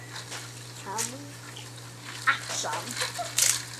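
A few short knocks and a rustle as a plastic bucket of ice water is picked up, with brief wordless voice sounds and a steady low hum underneath.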